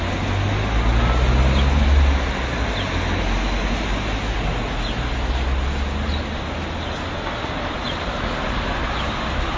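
City street traffic: a vehicle's low rumble swells as it passes, loudest about a half to one and a half seconds in, then fades over a steady background of traffic. Faint short bird chirps are heard now and then.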